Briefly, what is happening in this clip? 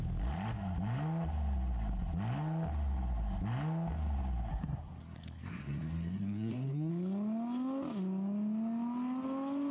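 Mercedes-AMG C43's 3.0-litre twin-turbo V6 through a Fi Exhaust valvetronic catback.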